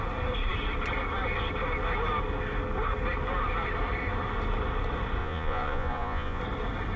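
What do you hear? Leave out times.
CB radio receiver on AM hissing with heavy band noise and static, with faint, unintelligible distant voices mixed in; the band is too noisy for a clear contact.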